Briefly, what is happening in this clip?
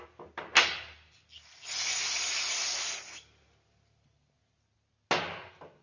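Aerosol brake parts cleaner sprayed through its straw onto greasy steel sprockets to degrease them.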